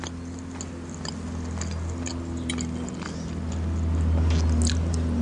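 A tractor engine's low rumble outside, growing steadily louder from about halfway through as it approaches. Over it, close-up chewing with sharp clicks of a fork on a plate.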